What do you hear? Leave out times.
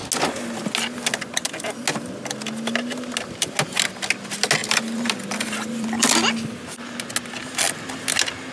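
Small hand tools and hard plastic dash trim clicking, knocking and rattling as the lower centre dash panel is worked loose and its screws are taken out.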